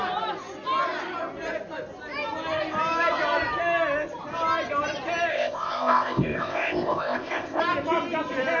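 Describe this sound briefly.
Spectators chattering and calling out in a hall.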